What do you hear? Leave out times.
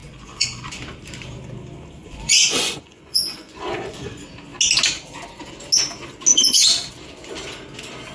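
A flock of lovebirds giving short, shrill calls at irregular intervals, over a dozen in all, some of them doubled or in quick clusters.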